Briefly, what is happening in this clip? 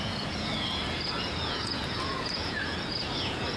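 Forest ambience.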